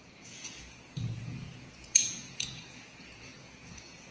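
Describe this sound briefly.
Soft rustling and handling of a paper wipe as bare optical fiber is wiped clean.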